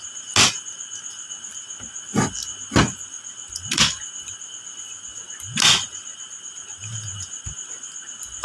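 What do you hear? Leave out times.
FEEO 63 A two-pole dual-power automatic transfer switch worked by hand: its rotary handle is turned and the changeover mechanism snaps its breakers over, giving about a dozen sharp clicks and knocks at irregular intervals, with handling of the plastic case. A steady faint high-pitched tone runs underneath.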